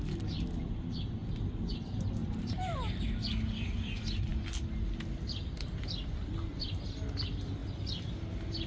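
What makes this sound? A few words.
bird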